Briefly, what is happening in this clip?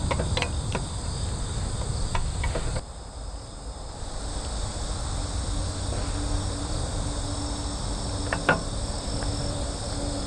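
A steady chorus of crickets trilling.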